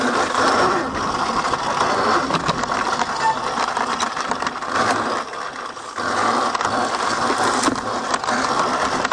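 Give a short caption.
Electric dirt bike riding slowly over a rocky trail.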